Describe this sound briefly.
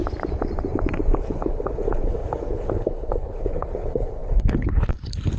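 Water gurgling and sloshing around a camera held underwater in a shallow river, with a rapid, irregular run of small clicks and pops.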